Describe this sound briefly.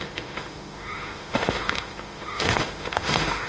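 A bird calls again and again, each call a short run of arching notes.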